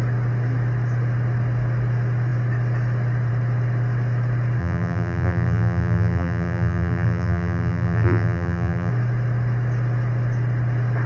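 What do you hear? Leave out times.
Steady low hum, with a few faint snatches of a distant voice.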